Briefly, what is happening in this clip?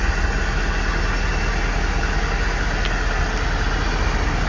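2012 Ford F-350 pickup's engine idling steadily.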